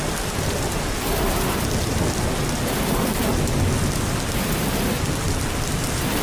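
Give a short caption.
Wind buffeting the microphone: a loud, continuous low rumble that swells and falls in gusts.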